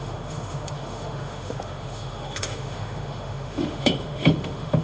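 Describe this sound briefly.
A Suzuki minivan's rear brake drum being slid onto the hub over the brake shoes.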